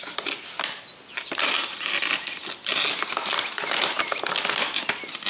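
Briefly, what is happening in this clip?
A resealable plastic bag of plaster being handled and pulled open by hand: crinkling and tearing in irregular bursts with small sharp snaps.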